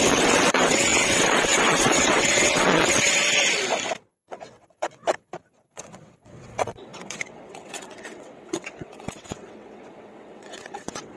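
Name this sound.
angle grinder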